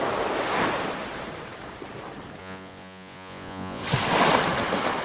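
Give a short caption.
Sea waves washing in and breaking against a rocky jetty. The swell rises and falls.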